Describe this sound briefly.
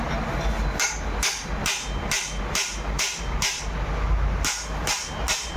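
A low rumble.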